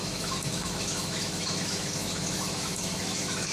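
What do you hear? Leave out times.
Reef aquarium running: water trickling and dripping with many small irregular drips, over a steady low hum from its equipment.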